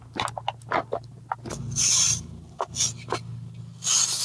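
Plastic bag of aquarium sand crinkling and crackling in the hands with a few light clicks, then near the end a steady hiss starts as the sand begins to pour through a plastic funnel into the loudspeaker cabinet.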